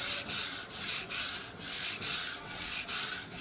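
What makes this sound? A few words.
sandpaper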